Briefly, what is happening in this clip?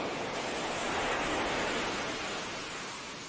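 Ocean surf washing up a sandy beach.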